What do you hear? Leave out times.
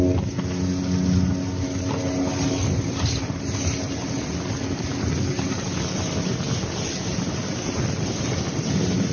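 Speedboat engine running steadily under way, with the rush of wind and water around the hull.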